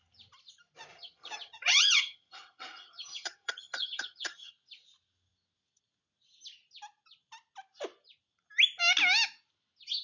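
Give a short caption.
Indian ringneck parakeet calling.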